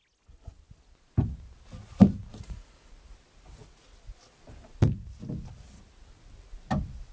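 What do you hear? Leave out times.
Hammer blows on the timber of a log hut: bursts of several sharp, quick strikes with short pauses between bursts.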